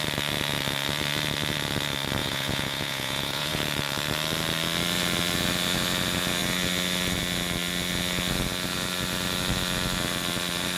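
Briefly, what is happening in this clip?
Small two-stroke model airplane engine running flat out on a test stand with a steady high-pitched buzz.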